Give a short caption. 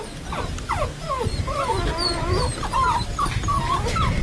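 A litter of puppies whining and whimpering together: many short, high, sliding cries overlapping one another.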